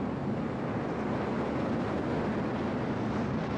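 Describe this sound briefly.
Ocean surf on a beach: a continuous rush of waves.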